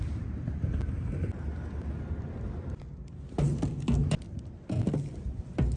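Steady low outdoor rumble of wind and street noise, then a series of sharp knocks and clanks in the second half from books being pushed through a metal library book-return slot.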